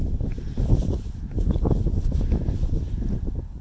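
Footsteps and phone handling while climbing concrete outdoor stairs, under an uneven low rumble of wind on the microphone.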